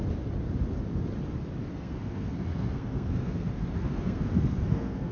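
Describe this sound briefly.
Ocean surf: a steady rush of waves with a low rumble, swelling and easing.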